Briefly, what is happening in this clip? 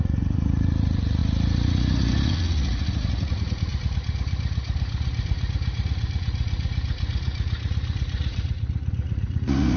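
1968 Norton Commando's 750 cc parallel-twin engine running.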